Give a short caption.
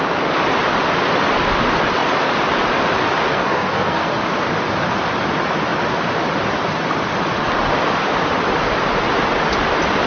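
Shallow rocky mountain stream running over stones: a steady, even rush of water.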